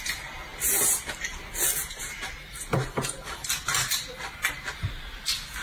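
Close-up wet chewing and slurping of a mouthful of greens, with irregular mouth clicks and sucking sounds and a few short hums from the eater.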